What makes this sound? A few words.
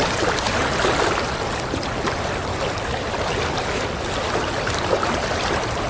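water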